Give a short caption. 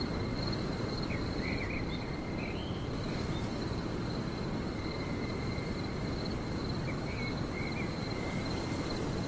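Forest ambience: crickets trilling steadily in a fast-pulsing high tone over a constant background hiss.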